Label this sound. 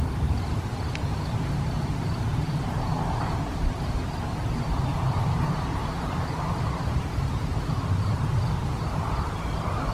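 wind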